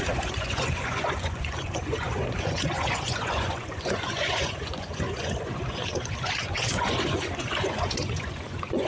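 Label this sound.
water splashing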